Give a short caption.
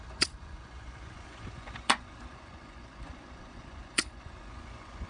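Pen-type magnetic paint thickness gauge clicking against a car's steel body panel.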